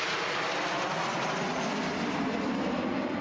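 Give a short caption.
Six Kawasaki T-4 jet trainers flying past overhead in close formation, the roar of their twin turbofan engines with a whine that falls in pitch as the formation passes and draws away.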